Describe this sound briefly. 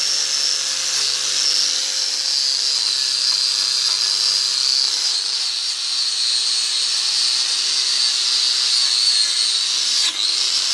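Makita GA5030 angle grinder spinning a wire wheel brush against a steel lawn mower blade, cleaning it: a loud, steady high whine with a few brief dips as the brush bites.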